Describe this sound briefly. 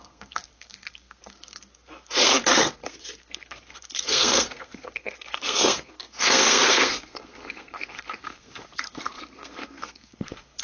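Close-miked eating of beef-intestine hot pot: wet chewing and mouth clicks.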